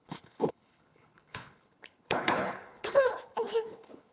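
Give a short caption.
A baby of about nine months laughing in repeated bursts of belly laughs and giggles, between sharp hand slaps on a table.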